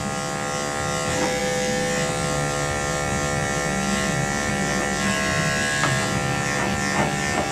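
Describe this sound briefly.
Electric pet clippers running with a steady motor hum, shaving a long-haired cat's belly with gentle strokes.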